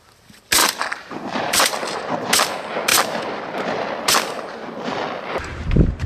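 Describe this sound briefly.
A string of about ten 12-gauge shotgun shots, fired singly and in quick pairs.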